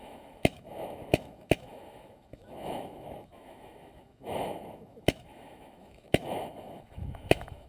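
Paintball markers firing: about six sharp single pops at uneven gaps, with soft, hard breathing between them.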